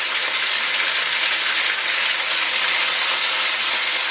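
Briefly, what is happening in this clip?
Marinated chicken pieces frying in hot cooking oil in a nonstick wok: a steady sizzling hiss, with a few faint knocks now and then.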